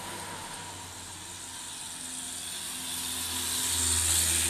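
A coach bus passes at highway speed: a low engine drone with tyre and wind rush that grows louder as it comes close, then cuts off suddenly near the end.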